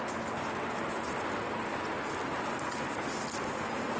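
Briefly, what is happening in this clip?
Insects buzzing steadily.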